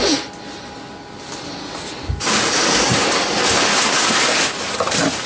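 Tissue paper rustling and crinkling as hands rummage through the packing in a cardboard box, loudest and densest for about two seconds from halfway through.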